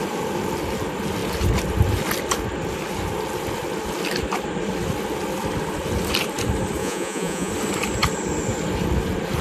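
Hands kneading raw beef mince with gram flour and spices in a steel pot: a steady wet squishing with a few sharp clicks.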